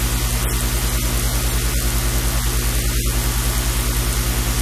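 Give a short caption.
Steady electrical hum with a stack of overtones under a constant hiss, unchanging throughout.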